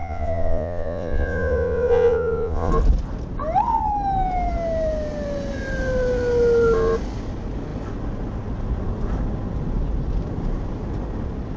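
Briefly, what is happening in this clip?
Ambulance siren giving short whoops.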